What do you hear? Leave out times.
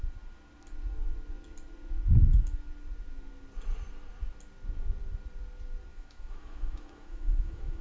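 Scattered computer mouse clicks at a desk, with irregular low thuds.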